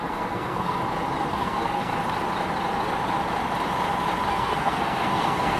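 Bus engine running: a steady rumble with a constant high whine, growing slightly louder.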